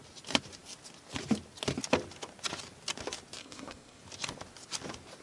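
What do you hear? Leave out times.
Handling noise: irregular light taps, clicks and rustles.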